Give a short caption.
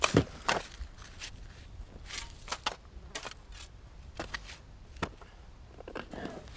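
Shovel digging into dry, dusty earth: several irregular blade strikes and scrapes with soil thrown.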